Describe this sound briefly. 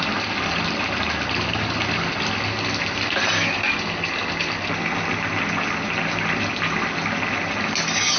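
A metal spatula scraping and clinking against an iron kadai as a thick curry is stirred, with a steel lid clattering as it is handled. The sharp knocks come at irregular times over a steady hiss from the simmering pot.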